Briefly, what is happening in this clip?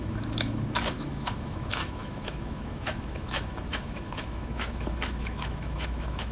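Close-miked eating: crunchy bites and chewing of raw vegetables dipped in sambal.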